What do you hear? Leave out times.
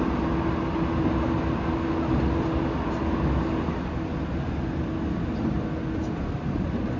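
Running noise inside the cabin of a JR 185 series train: a steady rumble of wheels and motors with a constant hum, heard in a tunnel.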